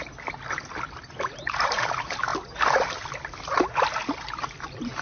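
Hands splashing and scooping shallow river water over long hair to rinse it: irregular splashes and trickles, loudest about two to three seconds in.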